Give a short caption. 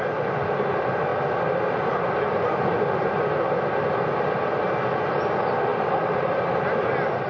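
Loud steady rushing noise from the Soyuz launch pad, with no clear pitch.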